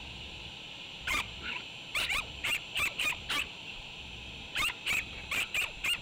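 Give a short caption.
A Chihuahua barks at a running shop vac in repeated rapid volleys of sharp, high yaps, the loudest sound here.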